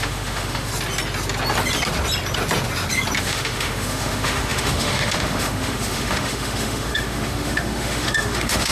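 Vehicle travelling over a rough, broken road: a steady engine and road rumble under a clatter of rattles and knocks, which grow busier near the end.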